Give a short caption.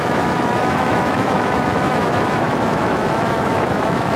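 Parrot Disco fixed-wing drone's electric motor and rear pusher propeller whining in flight over a steady rush of air noise. The pitch wavers slightly.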